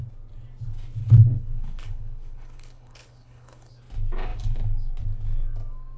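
Baseball trading cards being handled and slid through a stack by hand, with a few sharp snaps, the loudest about a second in, and a stretch of rustling about four seconds in.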